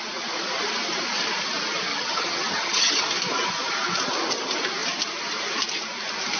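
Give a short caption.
Dry doum palm fronds and leaf litter crackling and clicking in scattered sharp snaps.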